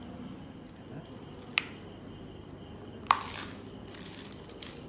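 Samsung Galaxy J3 Pro smartphone being picked up off a wooden table and handled: a sharp click about two seconds in, then a louder knock with a brief scrape a little past halfway, followed by a few light ticks.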